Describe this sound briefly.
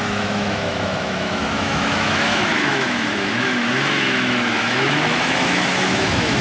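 Nissan 4x4's engine revving under heavy load in deep clay mud.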